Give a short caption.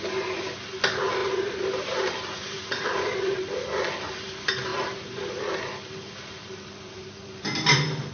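Spatula stirring and scraping blended chili paste in a wok, the paste sizzling as it fries down until the oil separates.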